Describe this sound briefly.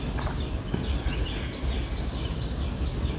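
Small birds chirping: many short, high chirps in an irregular patter, over a steady low background rumble.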